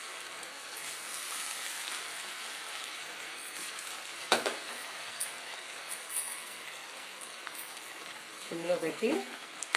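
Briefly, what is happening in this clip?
Cornflour-coated potato fries deep-frying in hot oil in an aluminium kadai, a steady sizzling hiss.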